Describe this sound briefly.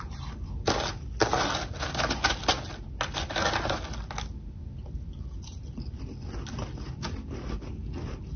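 Heavy freezer frost being bitten and chewed.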